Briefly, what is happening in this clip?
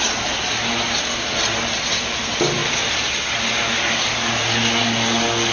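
An engine runs with a steady low hum under a rough, even scraping noise from long-handled scrapers chipping barnacles off a ship's propeller.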